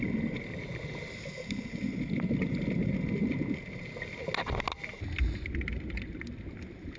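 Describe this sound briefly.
Scuba diver's regulator underwater.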